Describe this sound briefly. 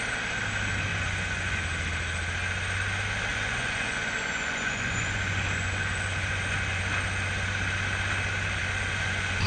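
Bandit Beast 3680 horizontal grinder running under load while grinding firewood logs into chips, its engine and grinding drum making a loud steady drone with a high whine.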